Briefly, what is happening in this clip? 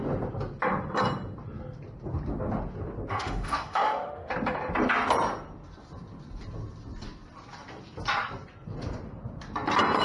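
Aluminum livestock trailer's gates and partitions banging and clanging as cattle are shut into a compartment. There is a string of metal slams.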